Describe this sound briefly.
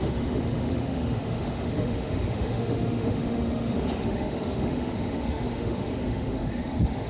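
London Underground S Stock train running slowly along the platform: a steady rumble of wheels and running gear with a faint high whine.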